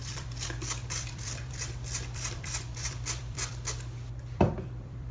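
Spray bottle pumped rapidly onto hair: about a dozen short hissing squirts at roughly three a second. A single knock follows about four and a half seconds in.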